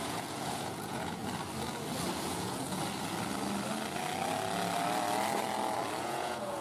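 Several demolition-derby pickup truck engines running together. From about three and a half seconds in, one engine revs up and holds high before dropping back near the end.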